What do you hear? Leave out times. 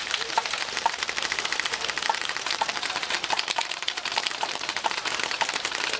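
Many paintball markers firing at once: a dense, rapid crackle of overlapping pops that keeps up with no break.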